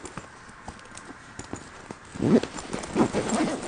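A fabric backpack and clothes being handled and stuffed: light rustling and clicks, then a louder stretch of rustling and knocking from about halfway through.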